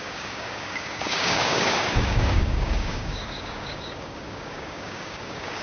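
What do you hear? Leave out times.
Sea waves washing on the shore: a steady wash.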